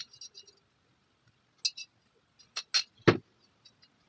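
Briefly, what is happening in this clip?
Small steel parts of a stripped TT pistol being handled and set down on a wooden tabletop: scattered clicks, clinks and knocks.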